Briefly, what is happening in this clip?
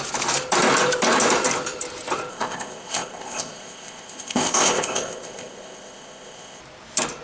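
Green-cheeked conure attacking a pinecone on the cage's wire floor grate: rapid irregular clicks, knocks and rattles as the cone is bitten and banged against the wires, with several longer rustling scrapes.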